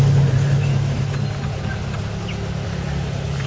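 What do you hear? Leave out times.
Chevrolet Niva SUV's engine running as it drives off across grass, a steady low hum that slowly fades as it moves away.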